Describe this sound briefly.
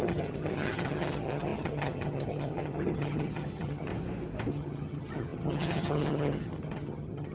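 Passenger train running at speed, heard from inside the carriage: a steady rumble of wheels on the track with scattered knocks.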